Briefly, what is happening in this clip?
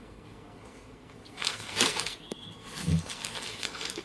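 Saree fabric rustling and flapping as it is handled and unfolded, in several short bursts, with a few soft thumps.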